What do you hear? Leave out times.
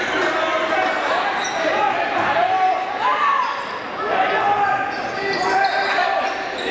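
Basketball being dribbled on a hardwood gym floor during live play, its bounces mixed with indistinct shouting and chatter from players and spectators, echoing in the gymnasium.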